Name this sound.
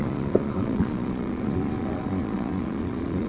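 baseball bat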